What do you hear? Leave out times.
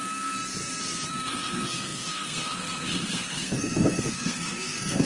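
A small handheld power tool running steadily with a high whine.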